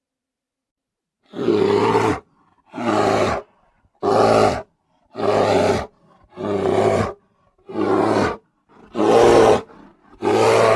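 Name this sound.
bear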